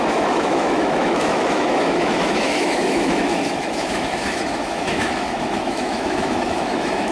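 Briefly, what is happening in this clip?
LNER Peppercorn Class A1 steam locomotive 60163 Tornado passing through without stopping.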